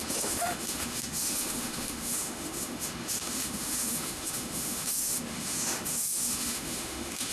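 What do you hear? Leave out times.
A sheet of paper handled and folded by hand: irregular rustles, crinkles and sharp crease snaps throughout.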